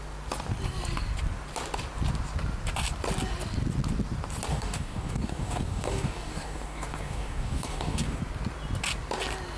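Tennis rally on a hard court: sharp pops of racket strings striking the ball and the ball bouncing, coming every second or so, over a steady low rumble.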